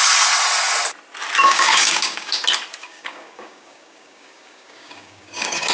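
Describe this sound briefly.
A metal spoon clinks against a white ceramic bowl.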